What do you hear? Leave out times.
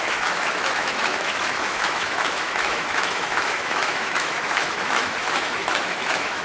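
Concert audience applauding.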